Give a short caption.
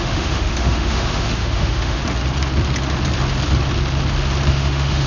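Rain falling on a moving car, over the steady low hum of the engine and tyres on a wet road, heard from inside the cabin.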